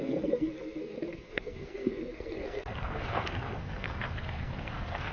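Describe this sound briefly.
Lake water sloshing and gurgling around a submerged waterproof camera, uneven and without any steady tone.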